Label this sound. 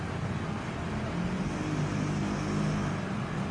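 crow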